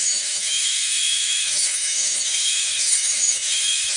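Ryobi RTS1800G table saw running and ripping thin strips of wood, a steady high whine over a hiss of cutting; the pitch sags slightly a few times as the blade takes load.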